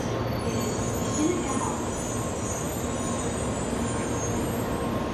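N700A Shinkansen bullet train rolling slowly along the platform as it pulls into the station: a steady rumble with a low hum.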